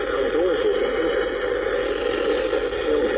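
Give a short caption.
NOAA Weather Radio broadcast through a small emergency radio's speaker: a voice reading a severe thunderstorm warning over steady static hiss, thin and lacking bass.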